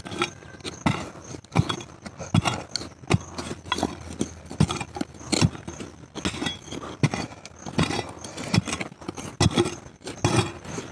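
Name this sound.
digging tool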